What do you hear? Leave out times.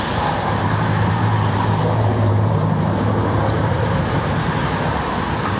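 Steady city road traffic, cars running past, mixed with a street-running electric tram moving along its track beside the road.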